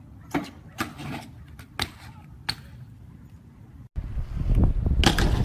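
BMX bike riding on concrete: a low rolling rumble broken by four sharp knocks of the wheels and frame hitting the ground. About three and a half seconds in it cuts to a louder rumble with more knocks, the loudest just past the middle of that stretch.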